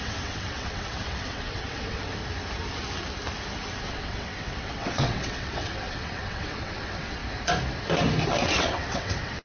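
Metal spatula knocking and scraping against a frying pan while stuffed flatbread fries on a gas hob: one sharp knock about four and a half seconds in, then a cluster of louder clatters near the end, over a steady low hum.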